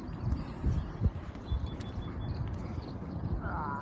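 A few hollow knocks and bumps of kayak paddles against plastic kayak hulls during the first couple of seconds, over a steady low rumble.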